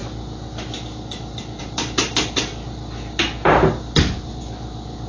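Light clicks and taps from handling a small grinder and a glass jar, then two louder knocks a little past three seconds in as the grinder is held over the jar to empty the ground bouillon powder into it. The grinder's motor is not running.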